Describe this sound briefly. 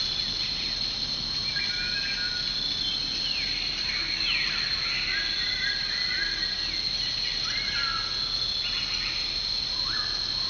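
Several birds chirping and calling in short, quick phrases, over a steady high-pitched insect drone.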